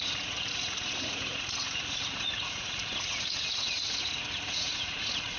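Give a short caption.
Water from a garden hose spraying onto a young water buffalo's head and hide and splashing onto the muddy ground: a steady hiss.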